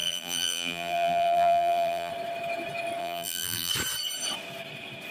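Meat band saw running with a steady high whine, its blade squealing as it cuts crosswise through a whole large fish. A stronger, lower squeal rises about a second in and holds for a couple of seconds. A harsh scraping stretch follows near four seconds, as the cut passes the head.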